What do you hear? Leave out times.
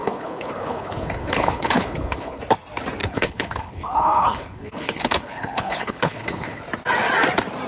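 Skateboard wheels rolling on smooth concrete, with many sharp clacks of boards popping, landing and slapping the ground.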